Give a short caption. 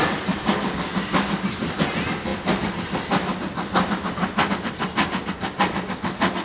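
Heritage passenger train's coaches running away after passing close by, wheels clattering rapidly over rail joints and fading steadily.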